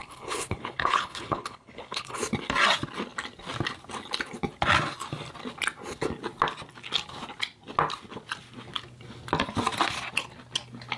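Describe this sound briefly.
Eating sounds: crunchy chewing of taco-bowl food.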